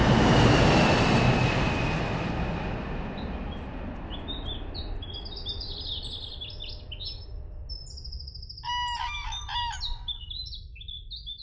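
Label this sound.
birds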